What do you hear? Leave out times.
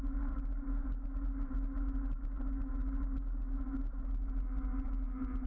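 Riding noise from a bicycle with knobbly tyres, taken from a handlebar camera: steady wind buffeting on the microphone and a rumble of the tyres on tarmac.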